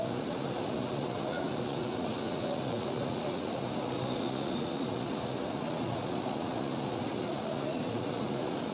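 Steady drone of a diesel passenger train idling at the platform, with faint crowd chatter underneath.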